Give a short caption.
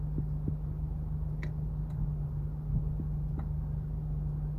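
Car engine idling, a steady low hum heard from inside the cabin, with a few faint clicks now and then.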